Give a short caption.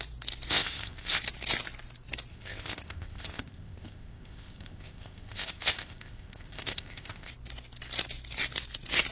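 Baseball card pack wrapper being torn open and crinkled by hand, in three spells of crackly rustling with quieter pauses between.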